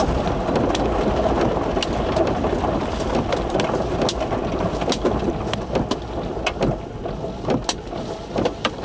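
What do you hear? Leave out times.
Steady wind and rain noise from the thunderstorm around a tornado, with many sharp ticks of drops striking.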